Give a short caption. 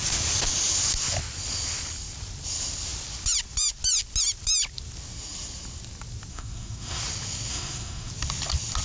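Two bursts of loud, high-pitched, wavering squeaks.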